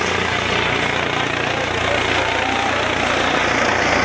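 Helicopter flying low overhead: steady rotor and turbine noise, growing slightly louder as it comes nearer, with a crowd's voices underneath.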